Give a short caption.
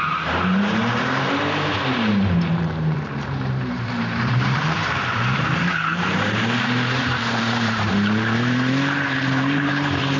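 Opel Omega sedan drifting: the engine revs up and down in long swells while the tyres squeal against the pavement.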